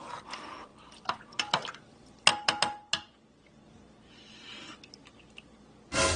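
A metal spoon clinking and scraping against a cooking pot while someone eats from it: a string of sharp clinks between about a half and two and a half seconds in, one of them ringing briefly. A short, louder sound cuts in near the end.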